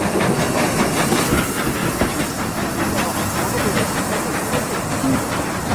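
Saddle-tank steam locomotive moving slowly on its own, with loud hissing steam and a quick, regular run of beats.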